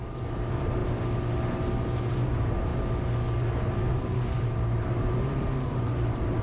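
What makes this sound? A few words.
outboard motor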